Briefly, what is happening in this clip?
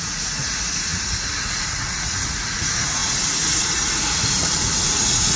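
GWR 56xx class 0-6-2 tank steam locomotive drifting past, its steam hissing and growing louder as it approaches.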